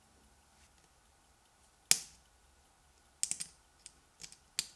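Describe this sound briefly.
Sharp clicks and taps of small watchmaking hand tools working on a watch: a scattered series.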